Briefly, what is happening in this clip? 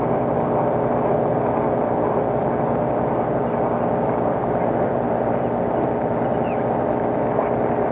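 A steady mechanical hum, many held tones that do not change, like an engine running at a constant speed.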